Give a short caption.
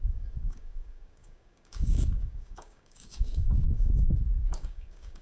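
Handling noise from a small SSD in clear plastic packaging being turned over and pressed against a wooden tabletop.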